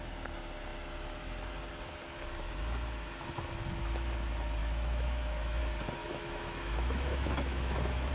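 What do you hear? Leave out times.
Jeep Wrangler driving off-road: engine hum and tyres on rough, loose ground, with scattered small knocks and wind buffeting the microphone in long low gusts.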